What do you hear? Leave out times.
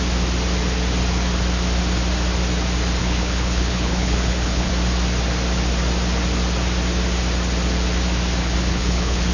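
Steady electrical hiss with a low, even hum from the sound feed, unchanging throughout; no singing or organ comes through.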